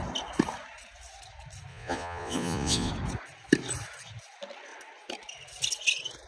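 Tennis balls struck in a distant rally: a sharp pock of ball on racket strings or court about every second or so.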